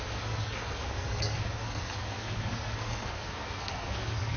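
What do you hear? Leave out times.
Steady rain falling on leafy trees, an even hiss, over a low rumble that swells and fades.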